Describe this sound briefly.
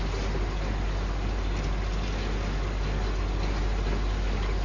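Steady running water of an aquarium's filtration, water circulating and splashing in the tank, over a low, constant hum.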